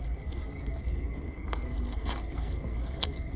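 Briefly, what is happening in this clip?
Hands working and knotting a cord, giving scattered faint rustles and a few sharp light clicks.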